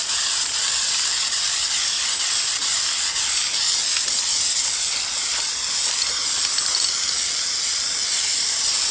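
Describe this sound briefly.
Aerosol spray-paint can spraying onto a computer case: a run of short bursts.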